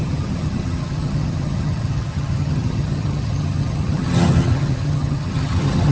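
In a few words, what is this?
car exhaust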